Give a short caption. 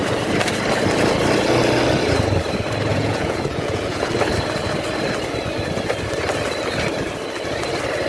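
Motor scooter being ridden along a rough stone-paved track.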